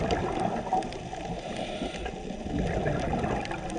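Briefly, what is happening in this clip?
Scuba diver breathing through a regulator underwater.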